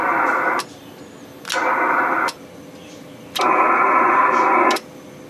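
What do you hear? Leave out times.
Yaesu FTdx3000 HF transceiver's receiver hiss coming from its speaker, cutting out each time the headset trigger switch keys the radio to transmit and coming back on release.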